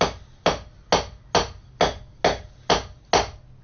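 Wooden drumsticks striking a drum practice pad eight times at an even, unhurried pace of about two strokes a second, played as double strokes: two with the right hand, then two with the left (RRLL RRLL).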